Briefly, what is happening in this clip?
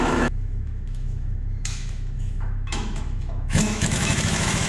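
Power tools working steel.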